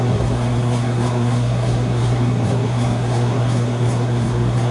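Chef's knife dicing sugar pumpkin on a plastic cutting board: faint, irregular taps of the blade on the board. A steady low hum runs underneath.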